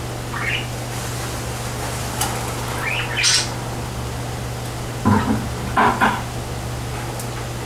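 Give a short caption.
Scattered bird chirps and squawks, some with quick pitch glides, over a steady low hum, broken by a few sharp knocks.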